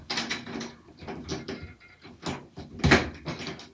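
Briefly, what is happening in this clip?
Rummaging through a bathroom drawer: a string of sharp knocks and clatters with rustling between them as things are moved about and a headband is pulled out.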